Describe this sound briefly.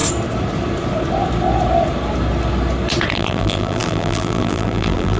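Sharp clicks and squirts from a plastic squeeze bottle being squeezed to pipe sauce over a pizza base.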